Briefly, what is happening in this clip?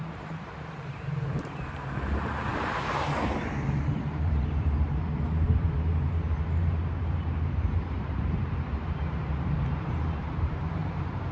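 City street traffic: a steady low rumble.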